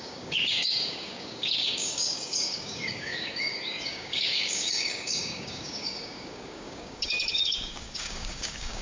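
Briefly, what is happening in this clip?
Songbirds singing, with rapid trilled runs of repeated notes and many short phrases overlapping.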